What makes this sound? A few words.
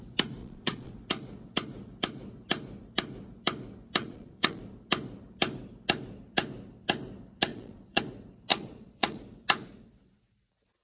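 striking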